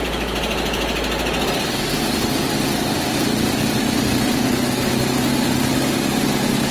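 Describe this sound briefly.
2021 Detroit Diesel DD13 inline-six diesel engine running on a test stand, steady, a good used engine on its test run.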